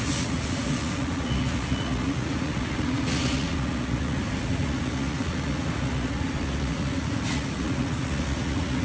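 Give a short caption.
CNC laser cutting machine running while it cuts knife blanks from sheet metal.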